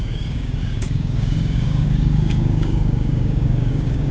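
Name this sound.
vehicle engine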